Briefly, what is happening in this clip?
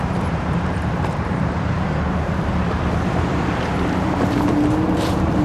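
Steady road traffic noise with a constant low engine hum underneath.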